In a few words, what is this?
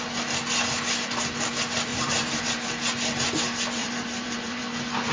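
tool scraping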